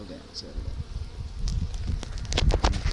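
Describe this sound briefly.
Honeybees buzzing around an open hive, with individual bees flying close past in wavering whines several times. Bursts of low rumble come and go.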